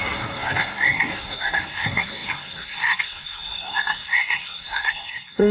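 Frogs croaking in short repeated calls, about two a second, over a steady high hiss, most likely a recorded frog chorus played over the sound system.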